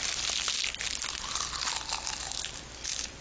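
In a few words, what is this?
chewing seaweed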